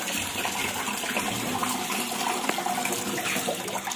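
Tap water running steadily into a steel bowl of ice cubes, filling it with ice-cold water.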